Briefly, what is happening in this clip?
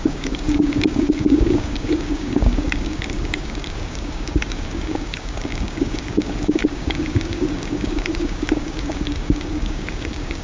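Muffled underwater sound picked up through a camera's waterproof housing.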